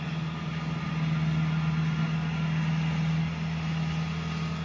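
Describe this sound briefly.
Kubota tracked combine harvester's diesel engine running steadily with a low hum as the machine drives through a muddy paddy.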